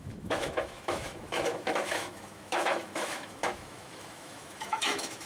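Metal tongs clicking and scraping against an aluminium foil tray as roasted vegetables are lifted out, in a string of separate clinks and scrapes.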